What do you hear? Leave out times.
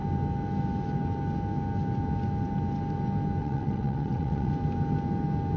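Airliner cabin noise in flight: a steady low rumble with a constant high whine over it, and a few faint clicks.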